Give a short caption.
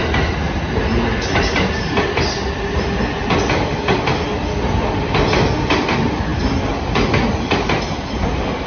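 A JR East E657-series limited-express electric train rolls slowly alongside the platform as it comes in to stop, with a steady rumble and irregular wheel clicks over rail joints.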